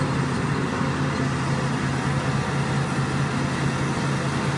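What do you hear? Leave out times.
SANY crawler excavator's diesel engine running steadily under working load as it digs and swings soil into a dump truck.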